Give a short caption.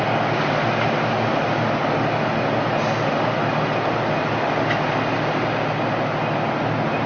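Three-car Union Pearson Express diesel multiple-unit train pulling away, a steady rumble with a low hum.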